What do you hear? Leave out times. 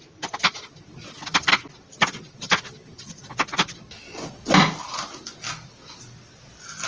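Kitchen knife slicing bell peppers on a wooden cutting board: irregular knocks of the blade on the wood.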